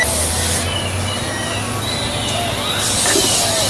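Aerosol can of clear polyurethane spray hissing in two sprays, a short one just after the start and a longer one near the end, as a clear top coat goes onto a photo tile coaster.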